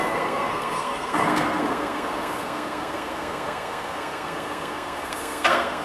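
Heavy-gauge U-channel roll forming machine running with 6 mm steel sheet in its forming rollers: a steady mechanical hum with faint high steady tones. Louder noisy surges come at the start, about a second in, and just before the end.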